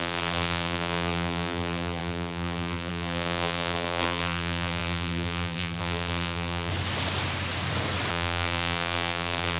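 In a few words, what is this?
ocean waves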